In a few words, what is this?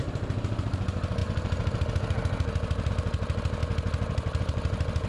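mini bike engine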